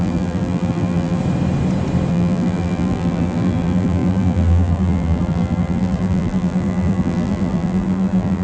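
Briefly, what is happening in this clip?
Scania L94UB bus pulling away and accelerating, heard from inside. The five-cylinder diesel's deep hum sits under a loud whine from the ZF Ecomat four-speed automatic gearbox.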